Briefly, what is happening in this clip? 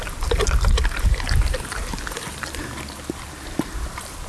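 A large dog chewing and gnawing a scrap of raw meat and sinew from a pig's head, with many short wet crunching clicks.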